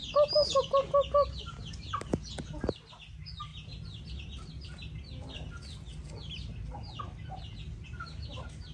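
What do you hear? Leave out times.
A hen clucking.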